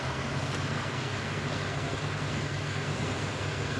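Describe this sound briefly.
Freight train with a diesel locomotive passing through a station.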